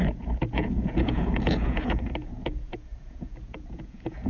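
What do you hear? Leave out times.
Muffled underwater noise picked up by a camera in a waterproof housing as a diver swims.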